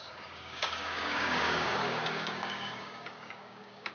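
A sharp metallic click about a second in, then a whirring rush that swells and fades over about two seconds with a few light clicks, as the exposed CVT parts of a Honda Vario scooter around the kick-starter gear are turned by hand.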